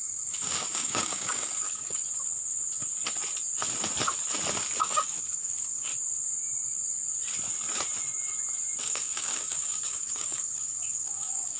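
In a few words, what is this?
junglefowl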